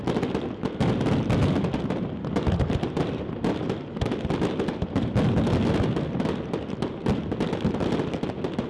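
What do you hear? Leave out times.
Aerial fireworks bursting and crackling in a dense, continuous barrage.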